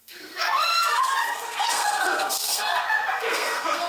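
Several people laughing and giggling together, breaking out a moment in and going on in overlapping bursts.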